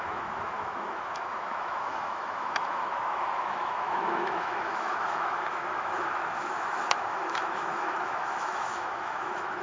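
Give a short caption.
Steady outdoor background hiss.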